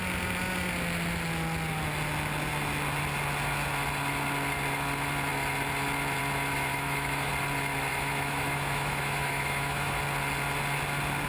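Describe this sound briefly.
Radio-controlled model airplane's motor and propeller running steadily, with wind rushing over the microphone.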